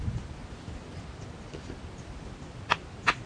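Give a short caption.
Sharp wooden knocks of a small axe driving wooden stakes into the ground.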